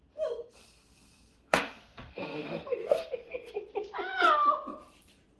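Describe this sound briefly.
A flour tortilla slapped across a person's face.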